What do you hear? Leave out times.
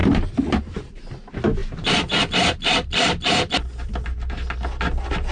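Hand-tool work on wood.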